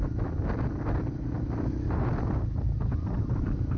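Dirt bike engine running while riding along a rough dirt track, mixed with heavy wind buffeting on the microphone.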